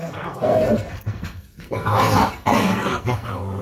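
A puppy and an older basset hound play-fighting, growling in repeated short, irregular bursts.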